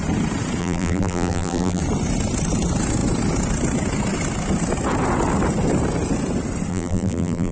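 Longtail boat engine, an exposed engine mounted on a long propeller shaft, running as the boat pulls away, with wind on the microphone.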